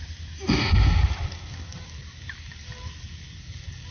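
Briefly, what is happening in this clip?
Food sizzling on a campfire while mead is poured from a bottle into a stemmed glass.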